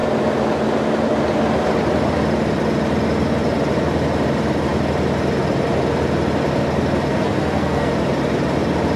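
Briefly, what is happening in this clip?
Class 37 diesel locomotive's English Electric V12 engine running steadily, heard in and around the cab.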